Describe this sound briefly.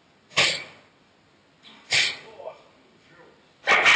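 Strikes landing on training pads, each with a sharp exhaled breath.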